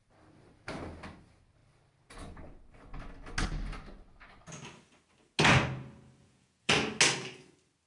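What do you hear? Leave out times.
A wooden door being handled and banged shut: a few softer knocks and scrapes first.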